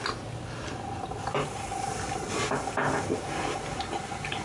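A few faint, short clicks and taps of small objects being handled, over quiet room tone, with a faint steady hum that starts about a second in.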